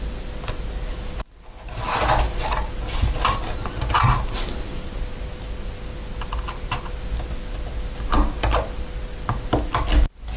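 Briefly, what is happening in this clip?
Scattered light clicks and taps of a small hand tool and fingers working on a wooden model ship's hull, with three brief drops to silence.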